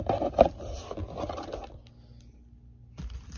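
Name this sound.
foil wrapper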